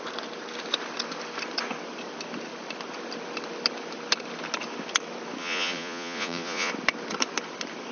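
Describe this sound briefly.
Plastic cordless phone parts being handled: scattered clicks and taps, with a few short scraping or rubbing sounds.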